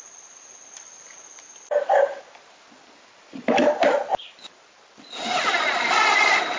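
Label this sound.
cordless drill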